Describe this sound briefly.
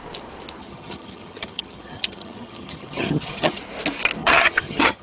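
Handling noise from a small loose piece, clicking and rattling as it is turned in the hand and knocked against the wooden wall-clock case.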